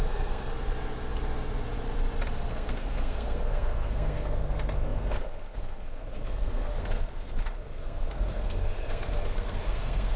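Motorhome engine running steadily as the van creeps along in a low gear, heard from inside the cab, with a brief dip in the engine sound about halfway through.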